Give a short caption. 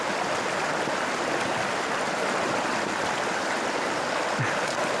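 Shallow rocky creek flowing: a steady rush of running water over stones.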